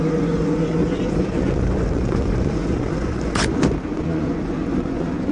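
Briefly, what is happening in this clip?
Bafang BBSHD mid-drive e-bike motor whining under power, its pitch rising and falling with speed, over wind and road noise.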